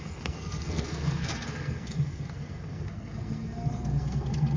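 Car engine and tyre noise heard from inside the cabin while driving, a steady low hum with a faint rising whine about three and a half seconds in.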